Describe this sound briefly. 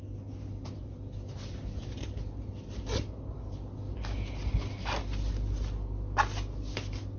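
Crinkling and rustling of a preprinted cross-stitch kit's fabric being handled and turned over, with scattered light clicks.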